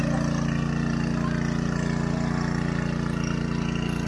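Small engine running steadily with a low, even drone, most likely the pump drawing the water out of the pond.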